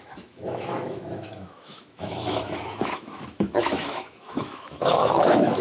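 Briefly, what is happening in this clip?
Two dogs play-fighting.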